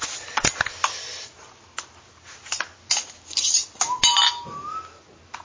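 Sharp clicks and metallic clinks from a KWA LM4 gas blowback airsoft rifle being handled as it is opened up, mixed with knocks from the camera being moved and set down. The loudest clicks come just under a second in and a little after four seconds.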